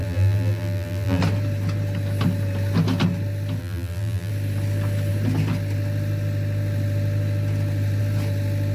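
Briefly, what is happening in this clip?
JCB 3DX Eco Xpert backhoe loader's 49 hp diesel engine running steadily under load while the backhoe bucket digs soil, with a steady whine above the engine note. Occasional short knocks and clunks come from the bucket and arm as it works the earth.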